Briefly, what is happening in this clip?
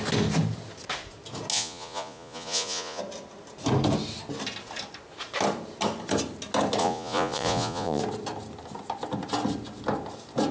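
Scattered clicks, knocks and scraping of tools, screws and fittings on a painted steel conduit box as it is fastened down and fitted out.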